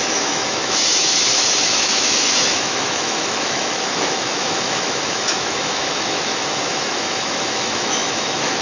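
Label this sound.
background noise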